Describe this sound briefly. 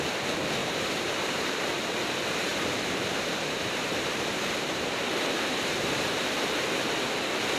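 Wind rushing over the microphone of a bicycle's camera during a fast downhill descent: a steady, loud rushing noise.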